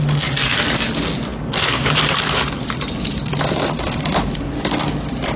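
Costume jewelry necklaces of metal chains and beads being handled, jingling and clinking in many small light rattles and clicks.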